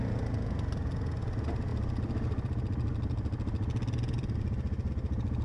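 ATV engine running at low revs while the quad rolls slowly along, a steady low pulsing engine note.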